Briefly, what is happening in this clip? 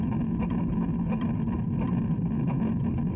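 LMS Black 5 steam locomotive No 45407 running along the line, heard from its front buffer beam as a loud, steady running noise that doesn't let up.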